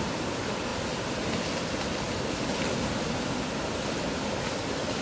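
Mountain river flowing fast over rocks: a loud, steady rush of water.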